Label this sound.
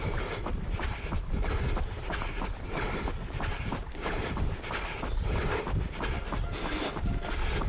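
footsteps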